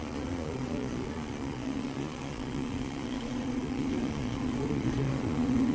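Steady mechanical hum carrying one constant low tone, with a faint low rumble beneath.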